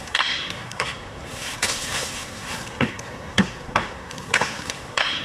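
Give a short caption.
A machete chopping green bamboo.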